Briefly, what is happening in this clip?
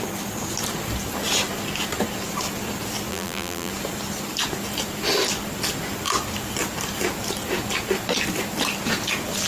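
Close-up eating sounds of a person chewing rice and chicken curry eaten by hand: irregular clicks and smacks of the mouth.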